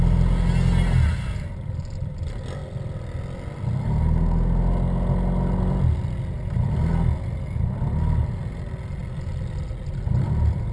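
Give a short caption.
Yamaha TMAX maxi-scooter engines in a slow-moving group ride.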